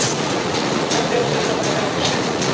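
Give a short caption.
Machinery of a truck-mounted borewell pipe-lifting rig running steadily, with frequent metallic clicks and rattles as the column pipe is handled in the well casing.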